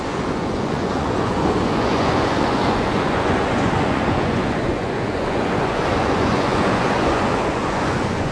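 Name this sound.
ocean waves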